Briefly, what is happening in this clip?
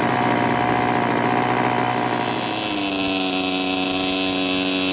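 Model aircraft engine on a large radio-controlled plane, just started, running at a fast idle.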